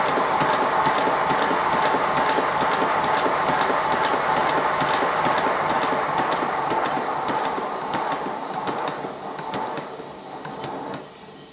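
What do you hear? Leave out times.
Model 'Lion' locomotive in 5-inch gauge running on compressed air on a rolling road: a hiss of air with rapid exhaust beats from the cylinders.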